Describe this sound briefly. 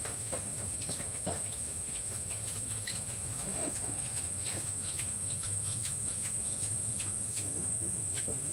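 A steady high-pitched insect drone, with scattered light clicks and taps of piglets' trotters on a concrete floor.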